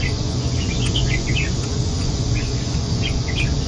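Kitchen scissors snipping glass noodles over a bowl of beaten egg: a scatter of small, faint, irregular snips over a low steady hum.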